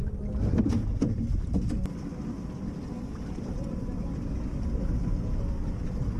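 Wind buffeting the microphone on an open fishing boat, a steady low rumble. A few knocks come about half a second in, and after a short drop in level a faint steady hum joins.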